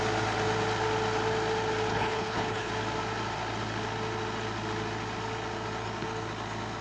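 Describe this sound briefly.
Fiat 640 tractor's diesel engine running as it pulls a disc harrow through a field, fading steadily as the tractor moves away.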